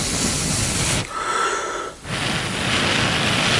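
Air blown out in two long breaths with a short pause between them, cooling freshly applied hot glue.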